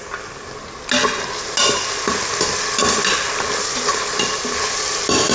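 Sliced onions and ginger-garlic paste frying in oil in an Instant Pot's stainless steel inner pot, sizzling while a spoon stirs them. The spoon scrapes and taps against the pot from about a second in, with two sharper knocks near the end.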